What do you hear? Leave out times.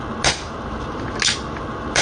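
Sharp metallic clicks from the action of a Tokyo Marui SAA.45 replica single-action revolver being worked by hand.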